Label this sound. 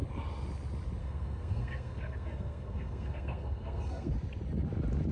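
car engine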